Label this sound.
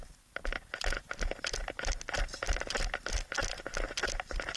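footsteps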